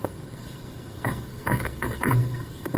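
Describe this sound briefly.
House sparrows pecking at birdseed in a feeder.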